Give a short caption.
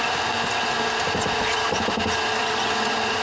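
Fabric pillow cover and foam pad being handled and pushed together.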